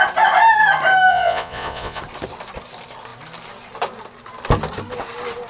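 A rooster crowing once, a call of about a second and a half that drops slightly in pitch at its end. About four and a half seconds in, a single sharp knock.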